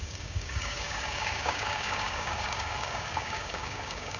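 Beaten egg being poured into a hot oiled frying pan over browned onions. A loud sizzling hiss starts about a second in as the egg hits the oil, and keeps on.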